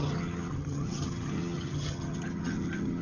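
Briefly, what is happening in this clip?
Side-by-side UTV engine running under load while rock crawling, its pitch rising and falling with repeated short throttle pulls as it works over the ledges.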